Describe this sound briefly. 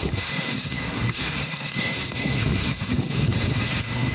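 Stick (shielded metal arc) welding: the electrode's arc crackles and sizzles steadily as a bead is laid.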